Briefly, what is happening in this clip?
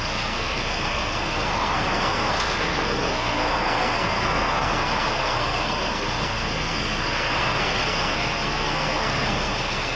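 Steady background noise of a car service workshop, an even hum and hiss.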